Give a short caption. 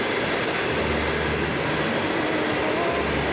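Electric commuter train running past: a steady rolling noise of wheels on rails with a faint whine that shifts in pitch.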